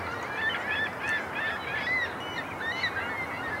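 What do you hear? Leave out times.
A flock of geese honking: many short calls overlapping and repeating throughout, over a faint outdoor hiss.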